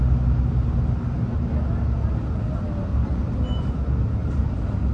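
Steady low drone of a city bus's engine and road noise, heard from inside the moving bus.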